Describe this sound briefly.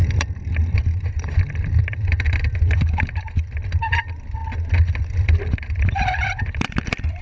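Wind buffeting and road rumble on a handlebar-mounted GoPro as a mountain bike rolls down a paved road.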